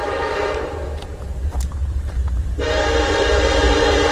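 Air horn of an approaching Norfolk Southern SD70ACe diesel locomotive, sounding a chord of several notes: one blast that thins out about a second in, then a louder blast from about three seconds in, over a low rumble.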